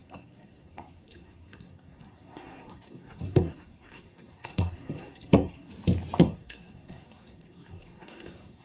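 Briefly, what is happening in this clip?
Person eating rice and fried fish with the fingers: quiet chewing and mouth sounds.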